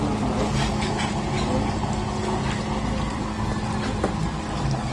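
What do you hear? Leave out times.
Water pouring from a plastic jerrycan into a wok of vegetables, a steady splashing pour.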